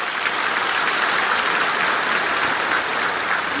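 Applause from a large audience, steady and even, filling a pause in a speech.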